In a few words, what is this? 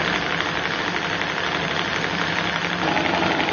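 solenoid engine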